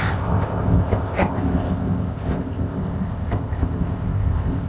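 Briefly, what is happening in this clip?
Boat's outboard motor running at speed with a steady low drone, over the rush of wind and water from the hull and wake.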